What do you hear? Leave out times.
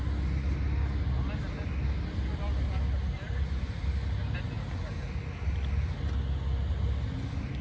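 Gusty wind buffeting the microphone, a heavy low rumble that rises and falls, over a Jeep Wrangler's engine working in the distance to climb a steep, soft-sand dune.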